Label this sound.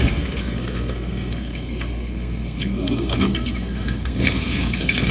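running water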